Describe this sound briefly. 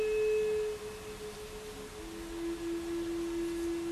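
Soft, steady pure tones.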